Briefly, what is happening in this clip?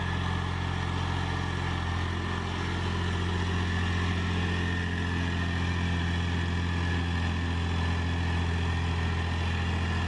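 Mahindra 3525 tractor's diesel engine running steadily while the tractor drags a box blade through loose dirt.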